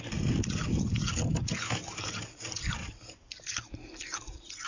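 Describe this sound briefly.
Metal spoon scraping and scooping into packed freezer frost.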